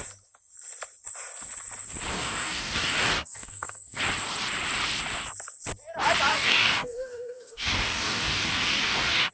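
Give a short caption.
Rough outdoor noise on the phone microphone, heard in short stretches that start and stop abruptly, over a steady high-pitched hum.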